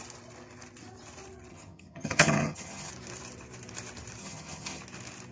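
Plastic courier parcel bag being handled to open it: scattered small clicks and rustles, with one loud burst of plastic rustling about two and a half seconds in.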